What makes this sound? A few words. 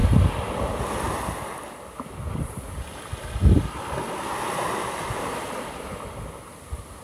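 ocean waves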